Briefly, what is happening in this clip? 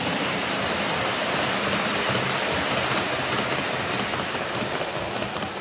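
HO-gauge model train rolling past close by on layout track: a steady rush of wheels on rails that swells slightly as the cars pass.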